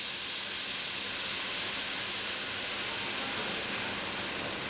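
Brandy poured into a hot stainless-steel stockpot to deglaze it, hissing and sizzling steadily as it boils off the pan's browned residue. The hiss eases slightly near the end.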